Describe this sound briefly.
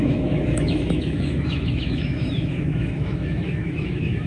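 Outdoor ambience of birds chirping and calling over a steady low rumble.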